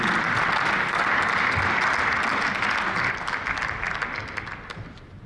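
Applause from members of parliament in their benches, a crackle of many hands clapping that dies away over the last two seconds.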